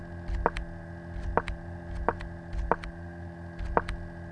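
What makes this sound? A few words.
clicks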